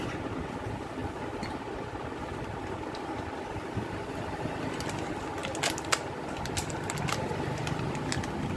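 Steady engine-like rumble in the background, with a run of sharp clicks and rustling from about four and a half to seven seconds in as a paper parts packet is handled and torn open.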